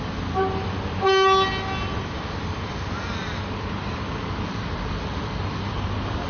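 X'Trapolis suburban electric train's horn: a faint short pip, then a single louder toot of about half a second. Near the end a rising whine starts as the train's traction motors begin to pull away.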